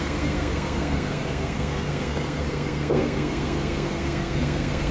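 Steady low hum of a car engine idling, with a short higher note about three seconds in.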